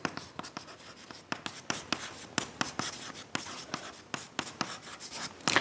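Chalk writing on a blackboard: faint, irregular taps and short scrapes as words are written.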